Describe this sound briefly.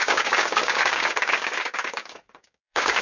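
Applause.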